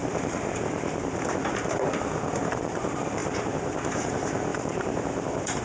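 Light clicks and scrapes of power-supply mounting screws being turned in by hand on the back of a steel computer case, with one sharper click about one and a half seconds in and another near the end, over a steady hiss.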